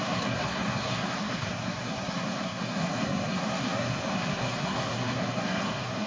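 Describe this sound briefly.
Case IH 2388 Axial-Flow combine harvesting canola: its engine and threshing machinery run steadily under load with constant whining tones, growing louder as it draws nearer.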